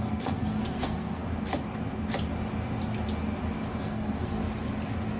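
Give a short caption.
Kitchen knife chopping on a plastic cutting board.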